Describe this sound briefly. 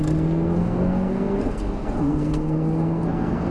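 Audi S1's turbocharged 2.0-litre four-cylinder engine under hard acceleration, heard from inside the cabin.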